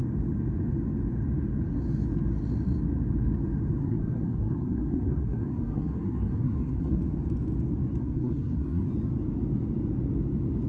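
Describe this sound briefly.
Steady low rumble of airliner cabin noise, jet engines and rushing airflow heard from inside the passenger cabin.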